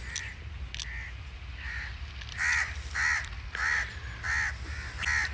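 A crow cawing over and over, short harsh calls about every half second, with a few faint clicks near the start.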